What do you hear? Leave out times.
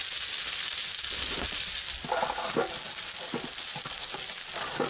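Beef steak searing in hot fat in a black steel frying pan on a wood-burning tent stove: a steady frying sizzle.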